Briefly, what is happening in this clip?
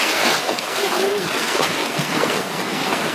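Legs wading through shallow sea water, splashing with each step, over a steady wash of moving water.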